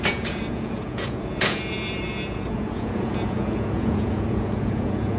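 Metal tongs clinking against a stainless steel frying pan: a few sharp clanks in the first two seconds, the last one ringing briefly, over a steady low hum.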